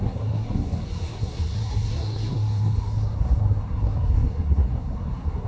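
Wind buffeting the microphone in a steady low rumble, with the faint whine of an FMS P-51 RC plane's electric motor and propeller passing overhead, its pitch falling about one and a half to two and a half seconds in.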